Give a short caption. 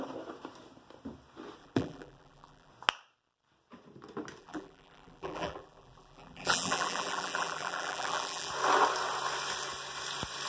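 Water from the bathtub tap running into a plastic bucket with a rock in it.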